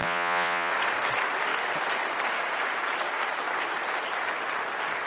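A large audience applauding steadily, with a few voices calling out. The clapping starts to die away near the end.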